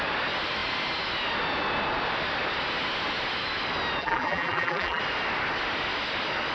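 Racing quadcopter's brushless motors and propellers whining, the pitch rising and falling with throttle, under a heavy rush of wind noise on the drone's onboard microphone.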